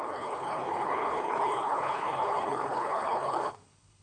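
Steady, rough noise from an old black-and-white newsreel soundtrack, with no voice, cutting off abruptly near the end.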